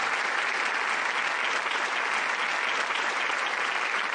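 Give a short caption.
Theatre audience applauding steadily, a dense patter of many hands clapping.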